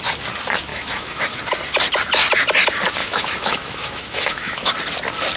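Boston terrier and English bulldog cross puppies playing and scuffling, with a quick run of about ten short, sharp sounds about one and a half seconds in.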